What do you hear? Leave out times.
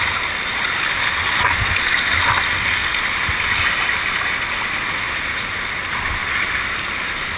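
Water sloshing and lapping around a sea kayak on the swell, with a few light knocks.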